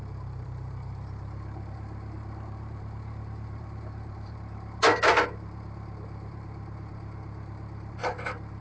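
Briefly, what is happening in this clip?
Gasoline engine of a John Deere loader tractor running steadily.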